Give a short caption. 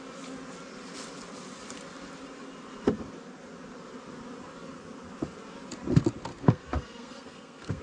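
Honey bees buzzing steadily around an open Langstroth hive.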